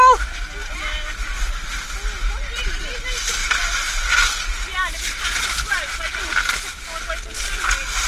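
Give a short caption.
A person crawling on hands and knees over loose pebbles in a low tunnel: continuous scraping and crunching of stones under hands and knees.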